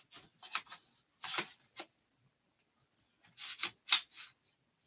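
Parts of a studio easel being handled during assembly: a run of short rubs and scrapes of plastic and metal, with a longer scrape about one and a half seconds in and a sharp click near the end as a part seats.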